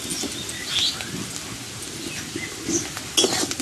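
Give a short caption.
Fresh ginger rubbed on a hand grater over a metal wok, a soft scratching.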